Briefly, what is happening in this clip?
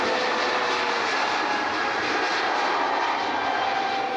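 Airliner engines running loudly and steadily: a dense rushing noise with a faint whine running through it.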